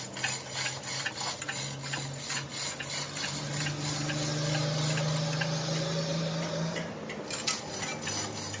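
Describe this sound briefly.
Metal being worked in a shop: a continuous rasping, scraping noise of cutting or filing over the hum of a running machine whose low tone shifts in pitch.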